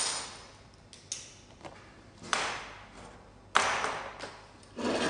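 Handling noises on a tabletop: five sudden knocks and scrapes about a second apart as small metal tools and a paper chart are moved, the last a longer scrape about four and a half seconds in as a metal gauge is slid into place.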